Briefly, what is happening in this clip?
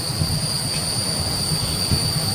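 Outdoor ambience: a steady high-pitched drone holding one pitch, over a low, uneven rumble.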